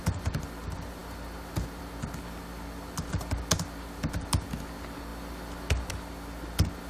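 Computer keyboard being typed on, keys clicking in short irregular runs with pauses between them, over a faint steady low hum.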